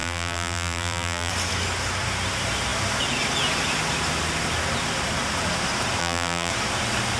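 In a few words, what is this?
traffic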